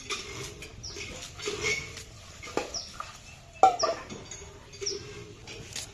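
Chickens calling: a few short, high chirps that fall in pitch, scattered through. Light clicks come from shallots being peeled and sliced on a boti blade, with one sharp knock about three and a half seconds in.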